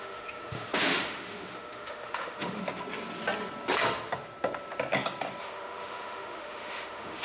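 Pneumatic clamp cylinders of an industrial CNC pattern sewing machine (HIGHTEX 7273) actuating: four short, sharp bursts with clicks between them, over the machine's steady hum.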